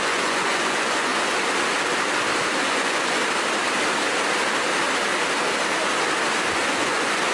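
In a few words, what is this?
waterfall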